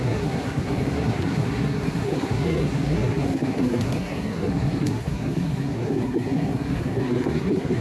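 Homing pigeons cooing, a series of short rising-and-falling coos over a steady low rumble of strong wind on the microphone.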